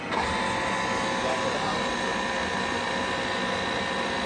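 1991 TOS SU100 engine lathe running, with the steady whine of its power feed driving a slide that starts suddenly a moment in.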